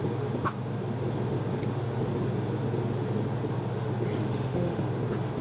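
Steady low machine hum, with a faint click or two.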